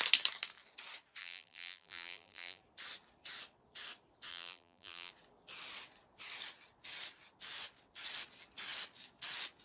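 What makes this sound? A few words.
spray can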